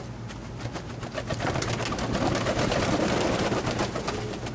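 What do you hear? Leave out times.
Old German Owl pigeons cooing in low, wavering calls.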